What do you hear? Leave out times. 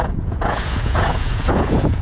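A horse cantering on a sand track.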